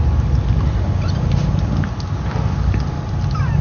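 Three-week-old kittens mewing: a few short, high-pitched mews, the last one falling in pitch near the end, among light clicks.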